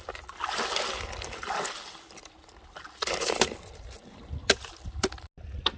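A stone struck again and again into broken ice over a hole in a frozen stream, crunching the ice and splashing the water beneath, then a few sharp separate knocks of stone on ice near the end.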